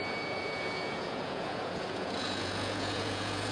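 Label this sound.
sewing machine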